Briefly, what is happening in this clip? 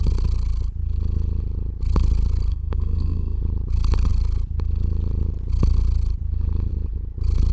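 Domestic cat purring loud and close.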